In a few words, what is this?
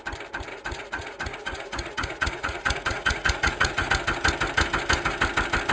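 diesel engine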